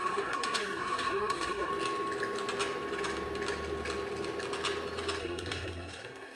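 Experimental installation soundtrack: dense, irregular clicking over steady high tones, with a low hum that swells and cuts off about six seconds in.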